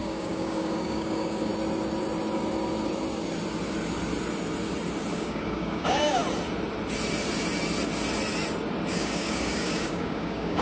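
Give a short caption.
Steady whirring of a radio-controlled model's small electric motor and gears running.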